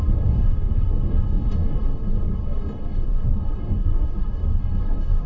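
Steady low rumble of a Higer coach bus running on the road. Near the end a vehicle horn sounds briefly.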